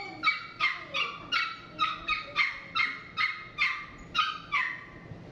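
Small dog yipping over and over, about three high-pitched yips a second, with a short pause near the end.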